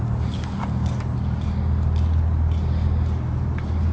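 Steady low hum of an idling engine, with a few faint clicks in the first second as an SUV's liftgate is released and swings up.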